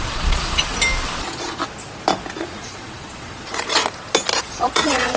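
A metal spoon stirring minced shrimp cooking in liquid in a pan, with sharp clinks of the spoon against the pan: one a little before the halfway point, then a quick cluster in the second half.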